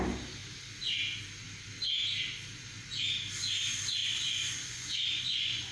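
Birds chirping: short high calls about once a second, often two in quick succession. A single knock just after the start is the loudest sound.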